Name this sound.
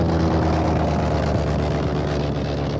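airplane engine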